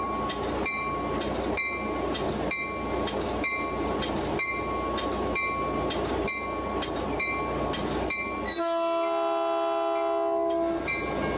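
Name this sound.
train horn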